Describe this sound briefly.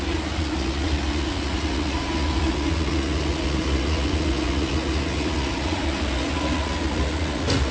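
DAF CF truck's diesel engine idling steadily, heard from inside the cab as a low, even hum.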